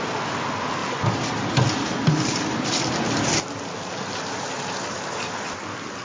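Hot oil sizzling in a deep fryer, a steady hiss, with a few knocks about one and a half seconds in. The hiss changes abruptly about three and a half seconds in and becomes softer and steadier.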